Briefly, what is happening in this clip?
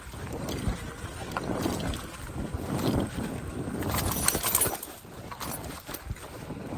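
Wind buffeting the microphone over the rumble of an electric mountain bike's tyres on a dirt trail, with irregular knocks and rattles as the bike rides over bumps.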